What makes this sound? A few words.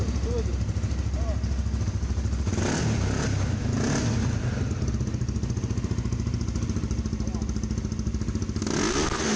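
motorcycle engine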